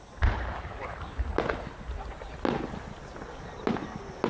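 Five sharp, distant fireworks cracks about a second apart, from a 10-gou (about 12-inch) shell with rising effects that bursts small stars as it climbs. The first crack is the loudest and deepest.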